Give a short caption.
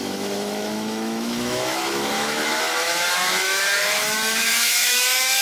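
BMW HP4 sport bike's inline-four engine running through an Austin Racing exhaust on a dynamometer.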